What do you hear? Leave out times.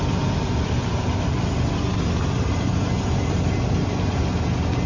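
Large coach's diesel engine idling steadily, a continuous low hum. A few short knocks stand out over it, from bags and luggage being handled.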